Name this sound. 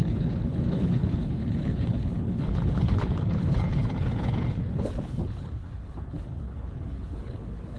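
car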